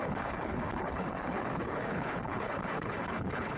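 Strong wind buffeting the microphone, a loud, steady rushing noise, over rough surf breaking on a sandy beach.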